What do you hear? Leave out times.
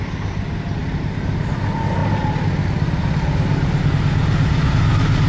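Diesel-hauled intercity passenger train passing at speed.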